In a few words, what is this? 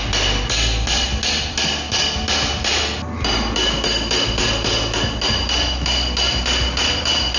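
spanner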